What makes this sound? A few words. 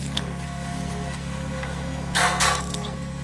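ratchet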